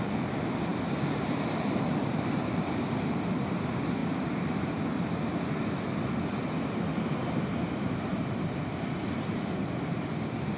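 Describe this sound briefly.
Ocean surf.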